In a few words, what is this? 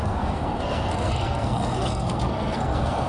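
fishing reel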